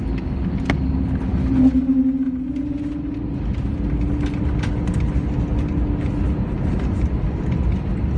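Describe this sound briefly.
Steady low rumble in an airliner's cabin as it rolls along the runway after touchdown.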